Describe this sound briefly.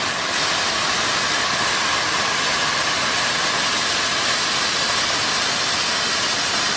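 Small gas-turbine jet engine, the gas-producer core of a turboshaft kart, running steadily at about 62,700 rpm: a loud rushing roar with high whining tones.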